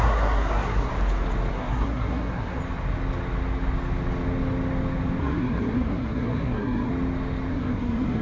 Ehinger Tor - Ehinger Tor (bus station)
Bus station in the heart of ulm. there are a few people and traffik noise. Busses and suburban trains arrive and depart.